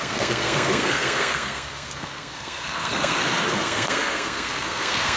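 Small surf washing onto the beach, swelling up twice.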